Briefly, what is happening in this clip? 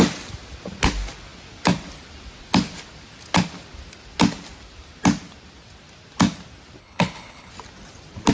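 Machete chopping a dry fallen branch for firewood.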